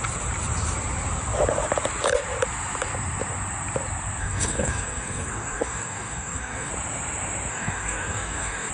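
A steady, high-pitched chorus of insects, with a few faint clicks and one sharper knock about two seconds in.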